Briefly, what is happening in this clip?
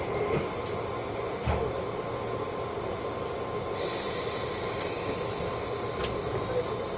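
Steady running noise inside a JR East 185 series train carriage as it starts to pull out of the station.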